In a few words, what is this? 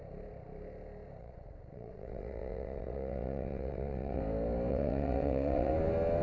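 vehicle engine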